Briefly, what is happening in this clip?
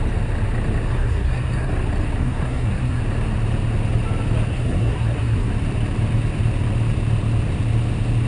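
BMW F650GS motorcycle engine running while riding a mountain road.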